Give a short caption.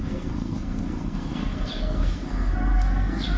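Black-and-white cat purring steadily as it is scratched under the chin, a low continuous rumble.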